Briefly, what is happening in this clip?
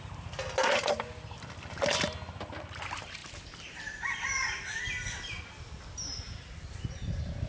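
Water splashing and sloshing in a metal basin as a batch of small bata fish is washed by hand.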